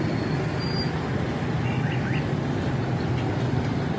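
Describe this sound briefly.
Busy street traffic of motorcycles and auto-rickshaws: a steady rumble of engines and road noise, with a few short horn toots.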